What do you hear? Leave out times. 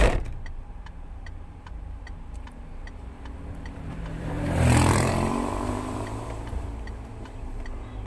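Inside a parked car.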